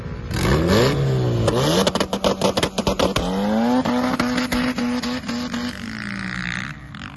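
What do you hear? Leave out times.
Turbocharged Honda F20B engine in a mid-engine CRX revving hard on sand, its pitch sweeping up and down.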